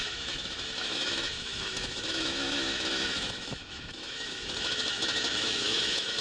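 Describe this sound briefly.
Vintage twinshock motocross bike's engine heard from on board under race load, its pitch rising and falling over and over with throttle and gear changes, over a steady rush of wind and track noise.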